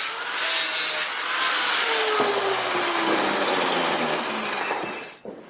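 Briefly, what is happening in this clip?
Angle grinder with a flap disc grinding down welds on a steel frame, a steady rasping whine.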